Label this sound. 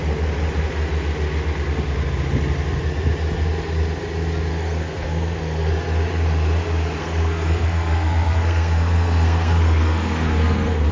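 jeep engine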